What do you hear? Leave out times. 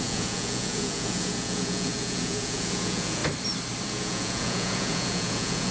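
Steady steam hiss and rumble in the cab of steam locomotive Wab 794.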